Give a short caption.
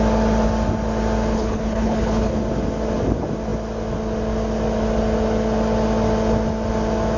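The Kubota V3307 3.3-litre four-cylinder turbo diesel of a 2012 Bobcat S750 skid steer running at a steady speed, with a constant drone.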